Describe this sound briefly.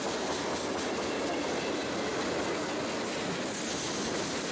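Freight train's boxcars and refrigerator cars rolling past close by: steel wheels running on the rails in a steady, loud noise, with a high hiss that swells now and then.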